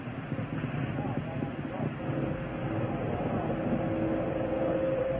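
Low hiss of a narrow-band mission radio loop with faint, indistinct voices. A steady low tone comes in about halfway through.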